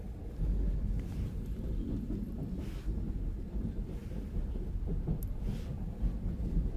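Steady low rumble of a Gyeongui–Jungang Line electric commuter train running between stations, heard from inside the carriage, with a few faint clicks.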